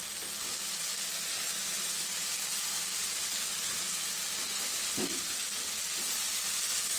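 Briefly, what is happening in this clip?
Freshly washed ponnaganti (dwarf copperleaf) greens sizzling steadily in hot oil in a wok as they are stirred with a steel spatula, with a few sharp taps and scrapes of the spatula against the pan.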